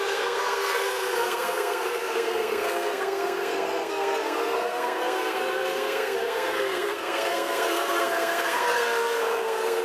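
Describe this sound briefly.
A field of mini sprint cars racing on a dirt oval.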